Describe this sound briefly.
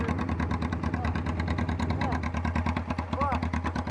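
Motorcycle engines idling steadily with an even low pulse, the bikes stopped side by side. Brief laughter and voices come over the idle.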